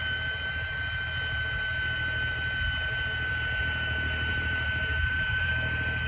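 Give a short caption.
EGO 56-volt battery-powered two-stage snow blower running under load, its electric motor giving a steady high whine over a low hum as the auger and impeller chew through fresh snow and throw it out the chute.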